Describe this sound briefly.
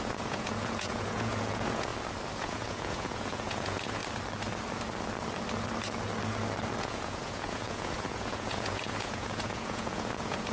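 Steady rain pattering on a tent roof.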